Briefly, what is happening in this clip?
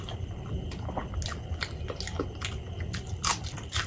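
Close-miked chewing and biting of hand-eaten khichdi, wet mouth sounds with many small sharp clicks and a few louder crunches.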